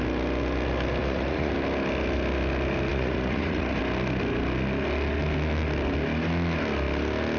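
Racing motorcycle engine heard on board under hard acceleration. Its pitch climbs and steps with each gear change, dips as it slows for a bend about six and a half seconds in, then rises again. Loud, over a rush of wind noise.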